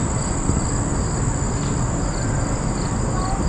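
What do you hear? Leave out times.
Chorus of insects in late-summer woods: a steady high shrill with an evenly pulsing chirp below it, over a low rumble.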